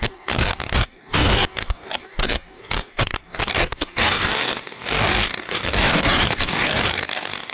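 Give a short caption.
Static hiss from an analog FPV video receiver, breaking into rapid choppy bursts as the quad's signal drops out.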